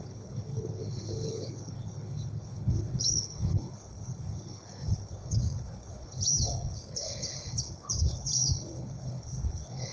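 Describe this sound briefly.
Several wild birds chirping and trilling: many short high chirps and quick rapid trills.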